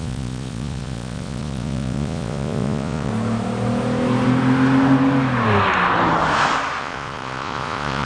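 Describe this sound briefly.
Hyundai Tiburon GT's V6 through a Borla cat-back exhaust, accelerating toward the microphone with its engine note climbing steadily in pitch and loudness.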